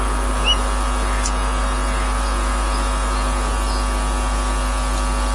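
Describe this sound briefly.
Osprey calling on the nest.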